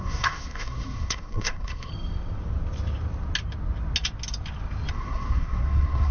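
Ratchet with a 10 mm socket clicking in short, irregular strokes as transmission pan bolts are snugged down against the rubber gasket, with a steady low rumble underneath.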